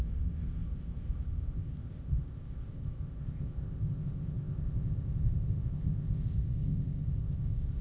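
Low, steady rumble of the Ford Ranger Raptor's 2.0-litre bi-turbo diesel and drivetrain as the truck is driven.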